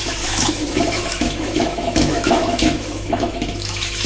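Water poured in a steady stream from a steel cup into a pan of thick fried masala paste, splashing as it thins the paste into gravy.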